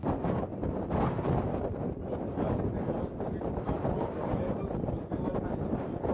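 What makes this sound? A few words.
applause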